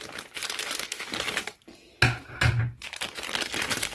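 Frosted plastic pouch crinkling as hands open it and handle its contents, with a short lull a little under two seconds in followed by two louder crinkles.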